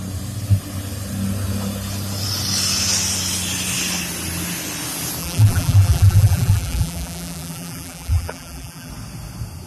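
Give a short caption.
Coach bus diesel engine running as the bus pulls out and drives away, its sound fading.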